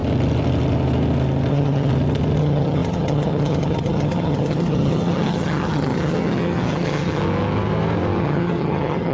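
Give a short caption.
Two Harley-Davidson V-twin bagger drag bikes running loudly on the starting line, blipping their throttles.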